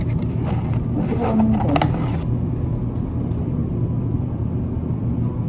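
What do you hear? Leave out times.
Handling sounds of cake slices being packed into a molded-pulp takeout box.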